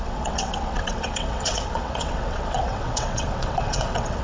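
Computer keyboard being typed on: faint, irregular key clicks, several a second.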